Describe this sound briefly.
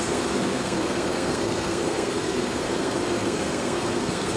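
Steady background hiss with a faint low hum: room tone.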